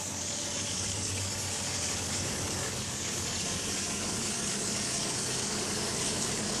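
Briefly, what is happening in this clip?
A diesel freight locomotive passing close by.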